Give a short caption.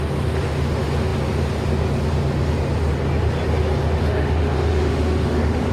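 Fireboat's engines running steadily while under way, a low multi-tone drone with the rush of wind and water over it.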